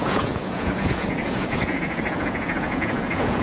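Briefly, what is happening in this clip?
Ducks quacking in several quick runs of rapid, evenly spaced quacks, over a steady bed of wind and water noise.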